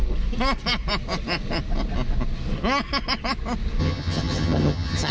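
Steady low rumble of a car's engine and road noise heard inside the cabin, with men's voices over it.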